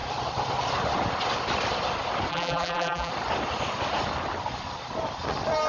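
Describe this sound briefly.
Train running on the track, a steady rumble of wheels on rail with clickety-clack, heard from an open coach window.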